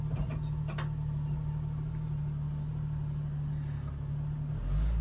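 1975 AM General DJ5-D postal Jeep's engine running steadily under way, a steady low hum, with a couple of light clicks early and a brief loud low thump about four and a half seconds in.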